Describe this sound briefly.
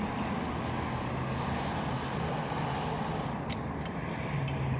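Steady road traffic noise from passing cars, with scattered small metallic clicks and scrapes as the wiper motor and linkage are handled.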